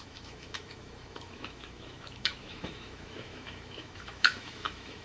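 A person chewing a mouthful of food close to the microphone: faint wet mouth clicks and smacks, a little louder about two and four seconds in.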